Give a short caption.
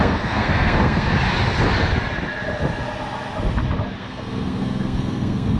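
Howrah–New Delhi Rajdhani Express's LHB coaches passing at close range on the adjacent track: a loud rush of air with rapid wheel clatter.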